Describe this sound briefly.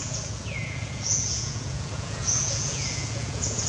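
Outdoor ambience.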